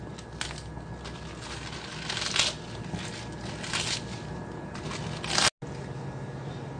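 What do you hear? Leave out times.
Young winter cabbage (eolgari) torn apart by hand: several short, crisp tearing and crackling rustles of the leaves.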